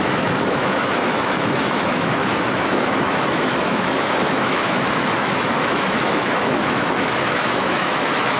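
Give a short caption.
Many firecrackers and fireworks going off at once, their crackles and bangs merging into a loud, unbroken din.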